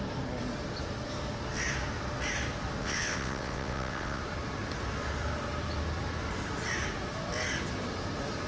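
A series of short, harsh animal calls: three in quick succession about one and a half seconds in, then two more near the end, over a steady low background hum.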